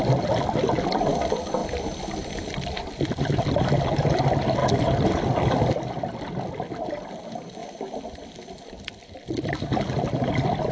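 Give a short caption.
A scuba diver's breathing heard underwater.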